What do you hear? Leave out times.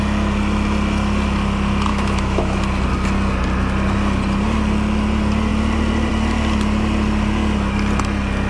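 ATV engine running steadily at an even pace.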